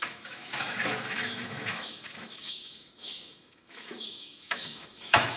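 Foil-covered metal baking tray rustling and scraping as it is slid onto the rack of an electric countertop oven, then the oven's glass door shut with a sharp clack about five seconds in.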